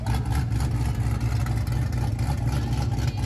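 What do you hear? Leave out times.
Chevrolet Nova SS's V8 running at low speed as the car rolls past, a loud, deep exhaust pulsing rapidly.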